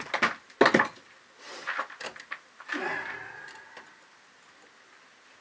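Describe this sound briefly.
Hand tools clinking and knocking on wood and masonry as a door frame is worked on.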